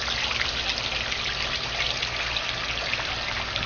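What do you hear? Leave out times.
Garden fish-pond fountain.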